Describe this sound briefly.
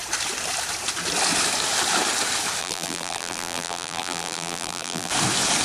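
Young Asian elephants splashing and wallowing in a shallow muddy stream: water sloshing and splashing continuously as they roll and step through it.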